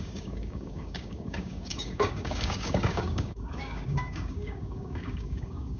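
Metal fire tongs clinking and scraping against sticks of firewood and the hearth stones as burning wood is shifted under a pot. There are scattered light knocks, with the sharpest click about two seconds in.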